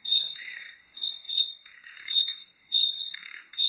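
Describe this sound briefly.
Small cage birds calling constantly.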